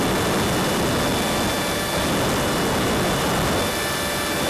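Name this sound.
RC airplane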